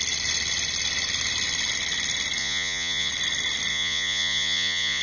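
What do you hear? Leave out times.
Small alpha-type hot-air Stirling engine model running steadily on its alcohol-lamp flame.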